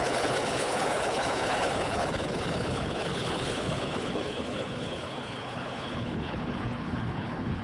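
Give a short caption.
Amtrak electric passenger train (ACS-64 locomotive and Amfleet coaches) passing at speed.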